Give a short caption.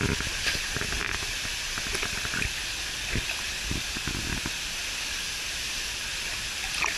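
Steady rush of a small waterfall pouring into a rock pool.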